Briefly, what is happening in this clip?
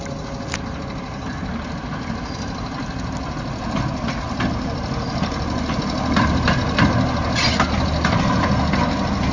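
Class 08 diesel shunter's six-cylinder English Electric engine running as it hauls coaches toward the listener, growing steadily louder.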